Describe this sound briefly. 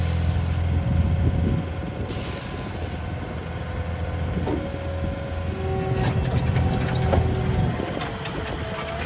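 Caterpillar 236D skid steer loader's diesel engine running hard as the machine drives and works its bucket.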